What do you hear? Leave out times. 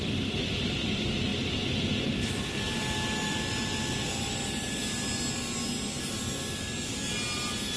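Table saw switching on and running steadily.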